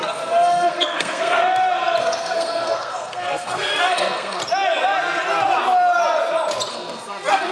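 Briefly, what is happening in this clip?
Basketball being bounced on a hardwood court during play in an echoing sports hall, under continuous shouting voices.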